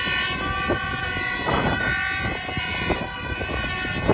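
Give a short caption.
Wind buffeting the microphone over passing traffic.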